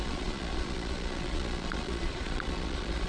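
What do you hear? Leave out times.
Steady room tone, a low hum with hiss.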